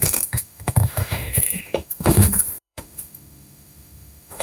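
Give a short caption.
Handling noise from a phone held up to a window pane: scattered small clicks, taps and rubs.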